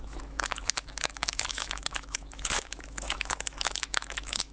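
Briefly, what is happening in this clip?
Close-miked biting and chewing of soft milk-bean sweets with almond pieces inside: a dense run of small crunches and mouth clicks.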